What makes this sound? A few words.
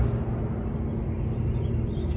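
bird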